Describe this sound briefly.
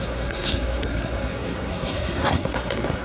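A few short, sharp clicks or knocks.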